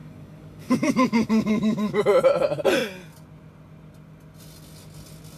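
A man laughing in a quick run of pulses for about two and a half seconds, starting about half a second in and climbing in pitch toward the end, over the steady low hum of a running microwave oven.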